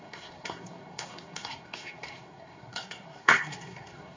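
Stainless steel spoon clinking and scraping against a steel mixing bowl while spice paste is spooned onto raw mutton pieces. A run of light clicks, with two louder clanks, about three and a half seconds in and near the end.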